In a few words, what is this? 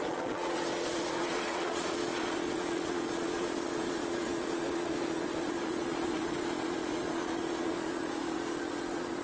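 car wash sprayer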